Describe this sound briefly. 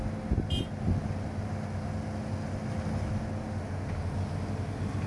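Diesel engines of a hydraulic excavator and a small truck running steadily while the excavator's bucket pushes the truck through the river.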